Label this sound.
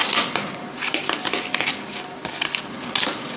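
card pack wrapper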